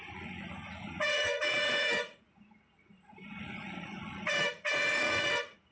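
Bus horn sounded twice on a bend of a ghat road, each time a short toot followed by a longer blast, over the low running noise of the bus.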